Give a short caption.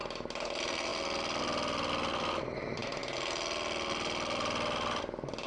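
Wood lathe running.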